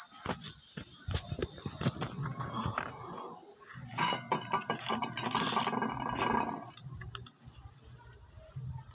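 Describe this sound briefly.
Steady, high-pitched chorus of insects running without a break.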